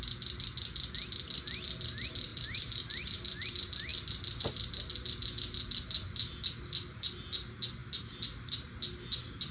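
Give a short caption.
Insects calling in a fast pulsing buzz.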